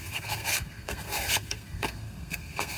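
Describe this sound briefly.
Patterned cardstock rustling and rubbing as it is handled and smoothed by hand, in short spells, with scattered light taps and clicks.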